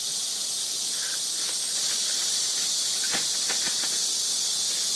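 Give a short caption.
Steady high-pitched chorus of insects throughout. Over it come scattered light crinkles and clicks of a plastic zip bag being handled.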